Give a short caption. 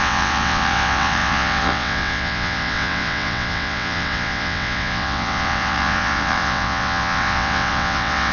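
Artificial garden waterfall: three sheet-water spillways pouring steadily down a stone-clad wall into the basin below, with a steady hum underneath.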